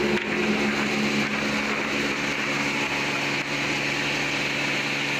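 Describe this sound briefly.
Woodmaster planer/moulder and its dust collector running steadily while milling crown moulding, a loud continuous machine hum with a hiss of cutting and suction.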